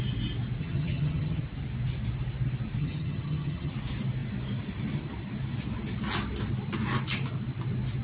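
Eating sounds: a person chewing food, with a few short wet mouth smacks about six to seven and a half seconds in, over a steady low hum.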